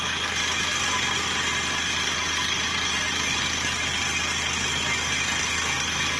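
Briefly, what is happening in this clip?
Truck-mounted DTH water well drilling rig running at full work, a loud steady din of engine and machinery. Compressed air blows the rock cuttings up out of the borehole as dust, adding a strong even hiss.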